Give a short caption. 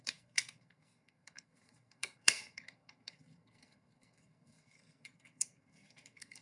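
Scattered clicks and metallic clinks of pressed-steel Tonka toy truck parts being handled, fitted together and set down by hand during reassembly.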